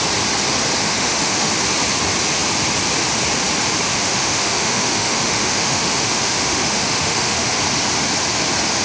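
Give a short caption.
A waterfall and a creek tumbling over boulders in white-water cascades: a steady, unbroken rush of water.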